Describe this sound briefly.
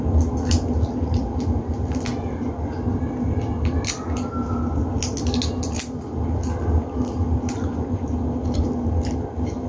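Close-up eating sounds: cooked shrimp being peeled by hand and chewed, with many short clicks, cracks and wet mouth smacks. A steady low hum runs underneath.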